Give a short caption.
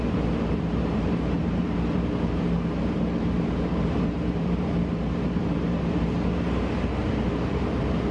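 Cabin noise of a New Flyer Xcelsior XE40 battery-electric bus under way: steady road and tyre rumble with humming tones from the electric drive.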